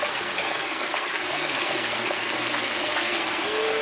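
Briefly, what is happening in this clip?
Steady rush of running water, from water pouring through a Gold Cube gold-recovery sluice as buckets of dredged gravel are cleaned up. A faint low hum lies under it.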